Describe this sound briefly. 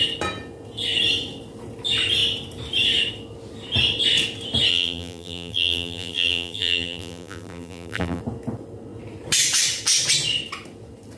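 Silicone whisk beating runny cake batter in a glass bowl.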